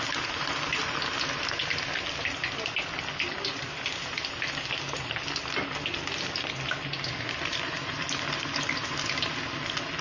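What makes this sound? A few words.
deep-frying food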